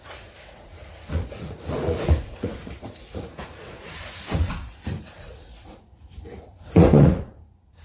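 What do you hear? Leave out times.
Hands unpacking a centre speaker: cardboard box flaps and sides scraping, foam packing end caps rubbing, and plastic wrapping crinkling, with scattered rustles and knocks.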